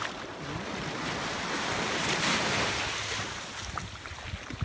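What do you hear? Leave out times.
Small waves breaking and washing up a sandy beach.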